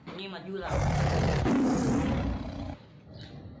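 A loud roar like a big cat's, lasting about two seconds and cutting off abruptly, heard after a short spoken word.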